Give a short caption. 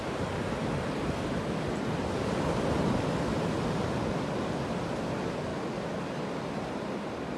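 Pacific Ocean surf washing onto a flat sandy beach.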